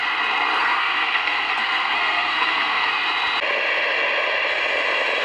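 Loud static hiss from a Midland Alan 78 Plus CB radio's speaker on channel 28 FM, with faint steady tones in the noise. The hiss changes tone abruptly about three and a half seconds in.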